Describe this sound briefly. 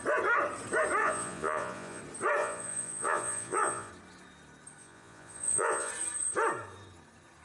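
A dog barking in short, high yelping barks, each one rising and falling in pitch, in quick runs.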